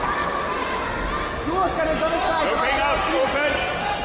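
A wrestling coach shouting short calls from the mat-side, heard fainter than the commentary over the steady hum of a large sports hall. The calls come from about a second in until near the end.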